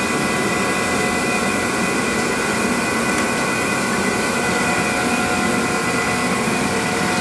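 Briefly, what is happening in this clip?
A forced-air workshop space heater running: a steady rushing noise with a few constant whining tones held throughout.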